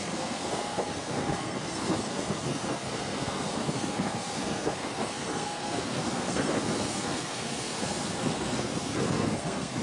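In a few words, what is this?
ship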